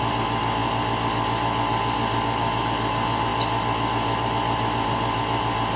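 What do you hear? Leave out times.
Steady mechanical hum with a strong even tone, unchanging throughout, with a few faint clicks of a spoon against a bowl.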